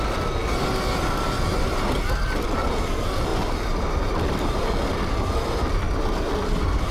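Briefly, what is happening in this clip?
Surron electric dirt bike being ridden: the electric motor's whine rises and falls with speed over a loud, steady rush of wind and riding noise.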